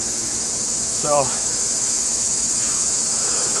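Steady, high-pitched drone of insects, holding one even pitch.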